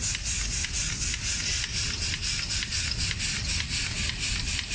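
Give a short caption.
Automatic painting line machinery running steadily and loudly.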